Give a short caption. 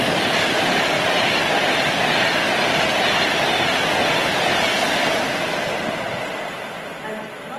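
Avanti West Coast Class 390 Pendolino electric train passing through the station at speed.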